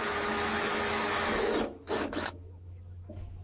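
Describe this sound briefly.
Cordless drill boring through the smoker's sheet-steel wall.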